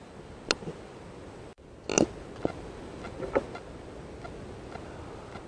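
Two sharp clicks about a second and a half apart, the second the louder, then faint scattered ticking.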